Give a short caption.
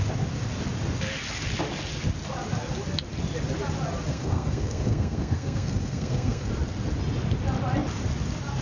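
Outdoor beach shower running, water spraying and splashing steadily, over a heavy low rumble.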